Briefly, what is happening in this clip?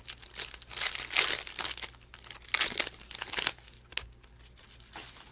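Foil trading-card pack wrappers crinkling and being torn open as the packs are opened by hand, in irregular bursts of crackle with short quieter gaps.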